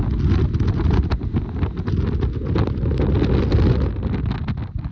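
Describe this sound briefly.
Storm wind, gusting to around 55 knots, buffeting the microphone on a sailing ship's open deck.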